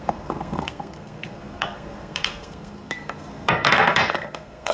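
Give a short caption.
Kitchen handling sounds: scattered clinks, knocks and clatters as an opened tin can, a small mesh strainer and a glass food container with a snap-on lid are handled and set down on a counter.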